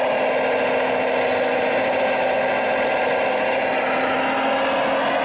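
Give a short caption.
Radio-controlled Liebherr 970 SME model excavator running: a steady hum with whining tones that slowly rise and fall as the boom and log grapple move.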